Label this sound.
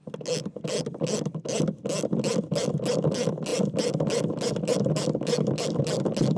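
ratchet wrench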